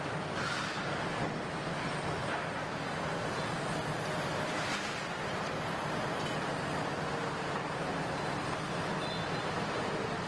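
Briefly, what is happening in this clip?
Kobelco 280, 300 and 350 crawler excavators working a demolition rubble pile.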